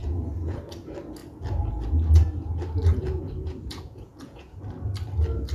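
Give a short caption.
A man chewing a mouthful of food close to the microphone, with scattered wet mouth clicks and smacks and soft low thuds throughout.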